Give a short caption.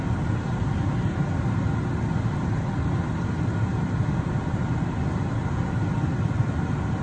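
Steady, even rumbling noise, strongest in the low range, with no distinct strokes or changes.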